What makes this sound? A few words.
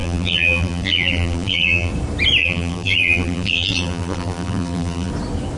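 songbird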